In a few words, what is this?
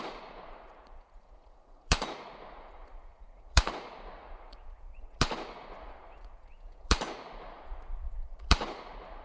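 pistol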